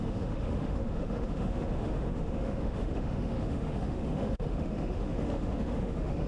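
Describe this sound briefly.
Steady road and engine noise of a car driving at speed, heard from inside the cabin: an even low rumble with no breaks.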